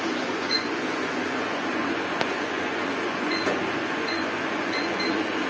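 Hot air rework station blowing a steady rush of air from its handpiece onto the logic board, heating the shorted SSD chips to desolder them. A few very short high beeps sound through it.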